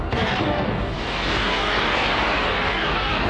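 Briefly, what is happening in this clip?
Fireworks going off from the Taipei 101 skyscraper.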